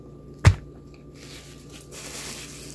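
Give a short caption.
Close-up chewing and biting of a McDonald's Big Mac, in stretches, over a faint steady hum.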